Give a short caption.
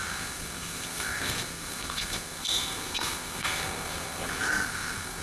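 Tennis rally on a hard court.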